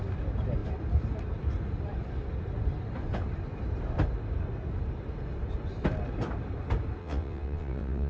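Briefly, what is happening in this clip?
Passenger carriage of a steam-hauled heritage train rolling along the track: a steady low rumble, with irregular clicks and knocks from the wheels on the rails. It is heard from an open carriage window.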